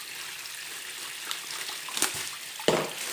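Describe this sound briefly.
Water running and splashing in a stainless-steel kitchen sink as raw chicken pieces are washed by hand in a bowl of water, with the crinkle of plastic bags and short knocks of handling throughout.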